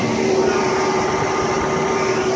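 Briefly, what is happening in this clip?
Yamaha 150 HP OX66 V6 two-stroke outboard running steadily at high cruise, around 4,500 rpm, with the boat planing, heard under the rush of wind and water.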